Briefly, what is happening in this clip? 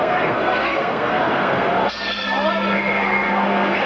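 Arena crowd noise, with voices shouting and calling over the general din.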